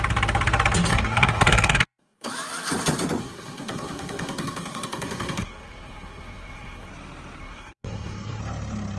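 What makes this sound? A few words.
vehicle engine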